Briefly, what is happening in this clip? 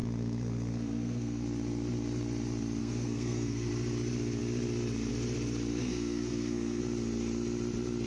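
Benelli TNT 600i's inline-four engine idling steadily through an aftermarket SC side silencer.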